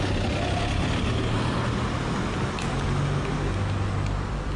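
City street traffic: a motor vehicle running close by with a steady engine hum, over road noise, with a few faint clicks about halfway through.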